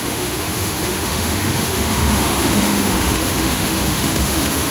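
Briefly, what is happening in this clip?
Heavy rain pouring steadily on grass, trees and hedges in a thunderstorm.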